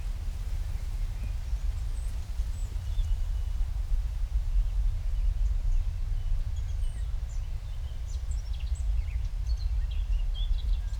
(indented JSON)
{
  "title": "Berlin, Buch, Mittelbruch / Torfstich - wetland, nature reserve",
  "date": "2020-06-19 13:00:00",
  "description": "13:00 Berlin, Buch, Mittelbruch / Torfstich 1",
  "latitude": "52.65",
  "longitude": "13.50",
  "altitude": "55",
  "timezone": "Europe/Berlin"
}